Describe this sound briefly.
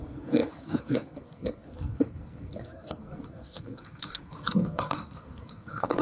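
Slate pencil bitten and chewed close to the microphone: irregular crisp crunches and snaps.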